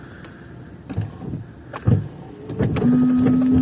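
Ford Fusion windscreen wipers running on new Bosch Aerotwin frameless blades, sweeping the glass with a few dull knocks, cleanly and with little noise. A steady electric motor hum sounds for about a second near the end.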